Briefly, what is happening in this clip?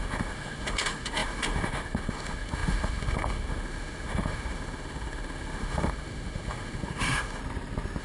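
Light wind and water noise around a small aluminium boat, with scattered irregular knocks and clicks from handling the rod and reel while a hooked lingcod is reeled in.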